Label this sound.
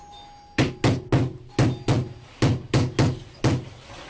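hammer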